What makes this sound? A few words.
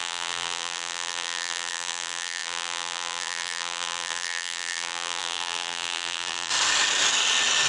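angle grinder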